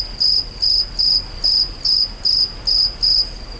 Patmos, Vagia, Griechenland - Nachtsimmung 03, Grillen